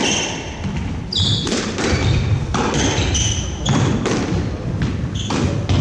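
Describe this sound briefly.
Squash rally: the ball repeatedly smacks off rackets and the court walls, mixed with short high squeaks of court shoes on the wooden floor and the thud of footsteps.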